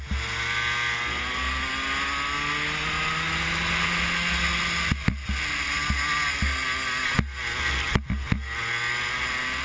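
Go-kart engine at full throttle, its pitch climbing steadily as the kart accelerates, with wind rumble on the onboard camera. The engine note breaks off briefly with sharp knocks a few times, about five, seven and eight seconds in, then climbs again.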